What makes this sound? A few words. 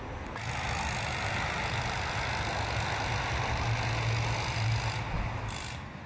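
car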